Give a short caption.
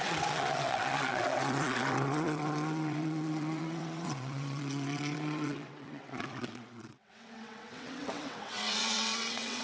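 Rally cars driven flat out along a loose-surfaced stage, heard as three separate passes. Each engine climbs and drops in pitch through quick gear changes. Gravel and grit spray from the tyres make a hiss.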